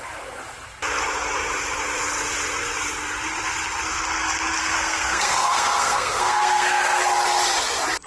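RC jet boat's 3100 kV brushless motor and 26 mm jet pump running at speed: a steady high motor whine over the hiss of spraying water. The sound changes abruptly twice, and near the end the whine drops in pitch and then climbs again.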